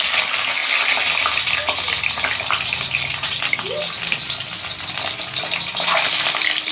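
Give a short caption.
Peeled boiled eggs frying in hot oil in an iron kadhai.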